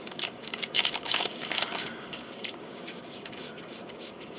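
Magic: The Gathering cards and their booster pack wrapper being handled: crinkling and card rustles for about the first two seconds, then quieter handling.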